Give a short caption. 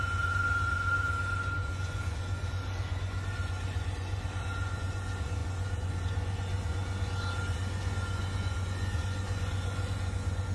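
Union Pacific diesel-electric locomotives (GE AC4400CW, EMD SD70M and GE ES44AC units) running on a heavy manifest train struggling upgrade.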